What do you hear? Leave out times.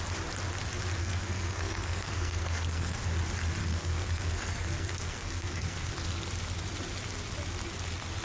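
Light rain pattering on leaves and leaf litter, with scattered separate drops, over a steady low rumble.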